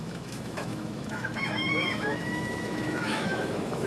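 A rooster crowing once, about one and a half seconds in, ending in a drawn-out held note.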